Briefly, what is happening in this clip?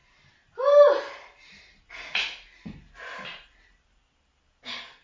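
A woman out of breath from exercise, breathing hard in short gasps.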